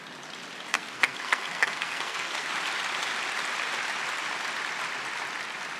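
Audience applauding: a few scattered claps about a second in, swelling into steady applause.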